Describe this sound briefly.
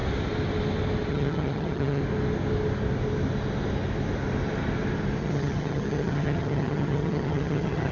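Cessna 182T Skylane's six-cylinder piston engine and propeller droning steadily at takeoff power as the plane climbs out.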